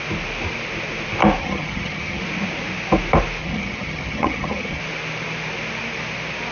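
Chef's knife chopping down onto a cutting board while trimming an onion: a few short, sharp knocks, the loudest about a second in and a quick pair about three seconds in, over a steady hiss.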